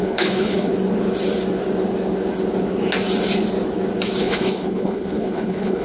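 Plastic measuring spoon scooping dried parsley flakes from a spice jar and tipping them into a glass bowl: several brief soft rustles and two light clicks of the spoon, over a faint steady hum.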